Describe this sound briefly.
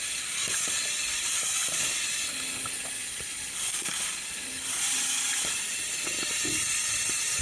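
Lego Technic Power Functions electric motors and gears whirring in short bursts, many times over, against a steady hiss, as the tracked model climbs the couch.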